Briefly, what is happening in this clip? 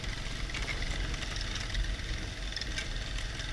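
BMW R1200GS Adventure's flat-twin engine running at low speed on a rough dirt track, a steady low rumble mixed with wind and tyre-on-gravel noise on the helmet microphone.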